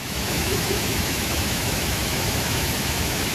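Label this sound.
falling water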